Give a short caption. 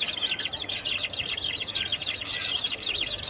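Kingfisher nestlings begging in the nest burrow: a steady, dense, high-pitched chirring chatter.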